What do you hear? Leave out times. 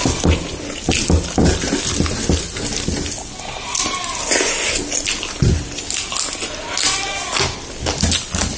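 Eating rice by hand from a metal plate: fingers mixing and scraping rice and vegetables on the plate, with chewing and lip smacks in irregular short clicks.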